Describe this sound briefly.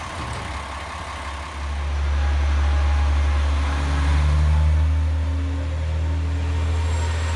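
Red Japanese diesel railcar running on the line: a deep steady engine rumble whose pitch shifts as the train moves.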